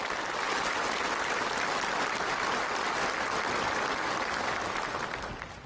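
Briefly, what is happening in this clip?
A large crowd applauding, many hands clapping together.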